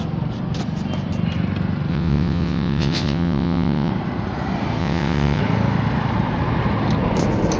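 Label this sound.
traffic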